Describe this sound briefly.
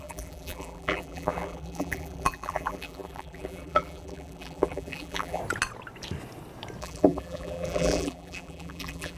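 Eating and drinking sounds: a stainless ladle scooping and pouring sujeonggwa (cinnamon punch) into glass bowls.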